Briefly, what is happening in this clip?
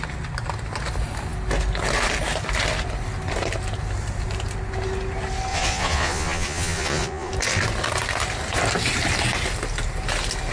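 Footsteps crunching on gravel at a slow walk, over a steady low rumble.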